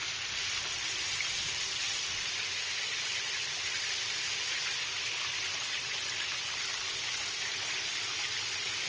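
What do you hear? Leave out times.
Meat sizzling on a hot grill: a loud, steady, dense hiss with no speech over it.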